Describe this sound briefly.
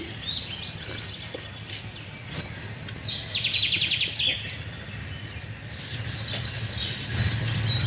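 Small birds chirping over a quiet outdoor background.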